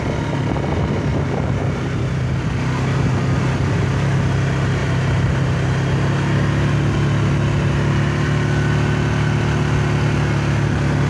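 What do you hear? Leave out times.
Quad bike (ATV) engine running steadily.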